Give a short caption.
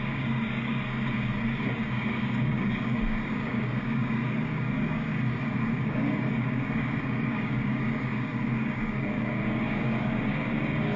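Car engine and road noise inside the cabin at highway speed, a steady low drone.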